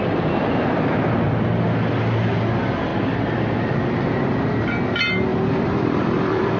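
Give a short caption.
Steady motor-vehicle engine and road traffic noise.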